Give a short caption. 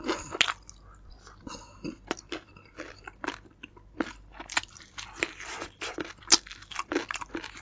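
Close-up eating sounds of a crispy fried chicken leg being bitten and chewed: many crisp crunches and wet mouth clicks.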